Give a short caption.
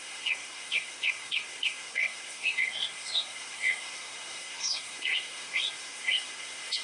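Male green leafbird (cucak hijau) singing: a long, varied run of quick chirps, sharp rising and falling whistles and short trills, in phrases broken by brief pauses.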